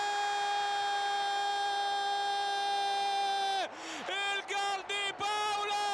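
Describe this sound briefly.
A male Italian football commentator's goal cry.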